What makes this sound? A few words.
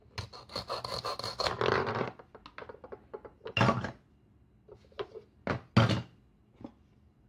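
velcro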